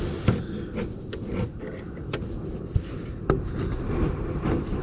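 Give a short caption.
Low rumbling noise with scattered light clicks and scrapes, as of a handheld camera being moved and brushed against a trailer slide-out's rubber seal and steel cable.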